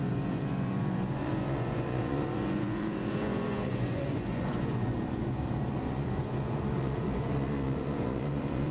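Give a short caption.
Car engine and road noise heard from inside the cabin while driving.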